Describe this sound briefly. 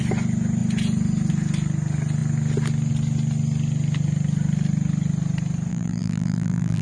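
Steady low machine hum, made of several steady tones, running unbroken throughout.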